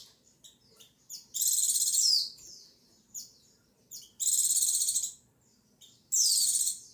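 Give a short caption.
White-eye (pleci) calling over and over.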